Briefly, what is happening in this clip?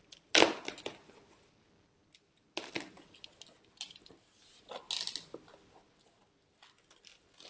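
Thin plastic bag being cut and torn open by hand, rustling and crinkling in irregular bursts.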